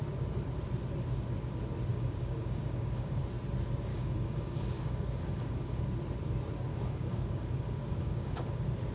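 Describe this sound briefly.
Pencil scratching on paper in short, faint strokes while drawing.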